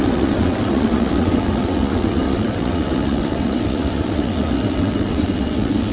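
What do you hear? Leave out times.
Boeing 777F freighter's twin GE90 turbofan engines running at taxi power as the jet rolls past.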